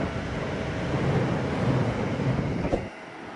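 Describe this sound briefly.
A passenger train passing close by.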